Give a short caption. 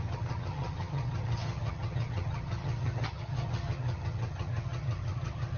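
Big-rig pulling truck's diesel engine idling with a loud, deep, rapidly pulsing exhaust note as the truck creeps down off a trailer.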